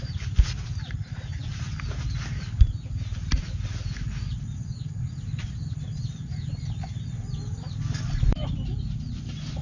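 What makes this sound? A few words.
rooster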